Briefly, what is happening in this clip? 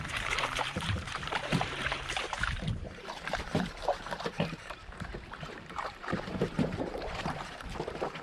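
Small waves slapping and lapping against the hull of a drifting boat, in irregular surges, with wind buffeting the microphone.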